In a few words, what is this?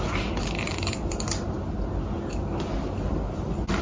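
plastic packaging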